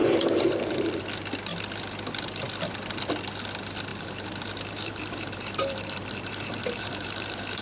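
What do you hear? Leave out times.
Hitec HS-311 hobby servos swinging the barrier arms of a model-railway level crossing, a buzzing, rattling mechanical run.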